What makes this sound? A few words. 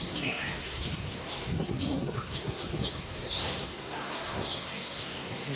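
birds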